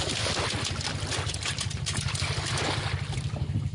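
Low, steady, fast-pulsing throb of a boat engine running, with many short splashes and clicks of water over it.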